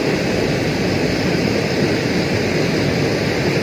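Steady rushing of water at a dam, an even, unbroken noise.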